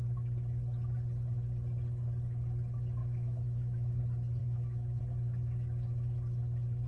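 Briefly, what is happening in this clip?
Steady low hum of an aquarium's filter motor heard from inside the tank, unchanging throughout, with a few faint ticks over it.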